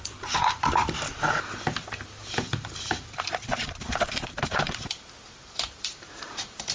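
Small irregular clicks and scraping as plastic and metal parts are fitted by hand into a rotary hammer's motor housing during reassembly, with a sharper click about four and a half seconds in.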